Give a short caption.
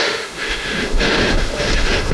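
A runner's heavy, rhythmic breathing after hard effort, with footfalls on the ground.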